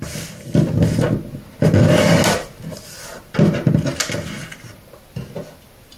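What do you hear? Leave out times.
A sheet of paper being folded and its crease pressed flat by hand, rubbing and sliding on a wooden tabletop in several short bursts.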